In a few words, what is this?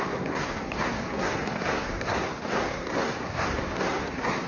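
audience applause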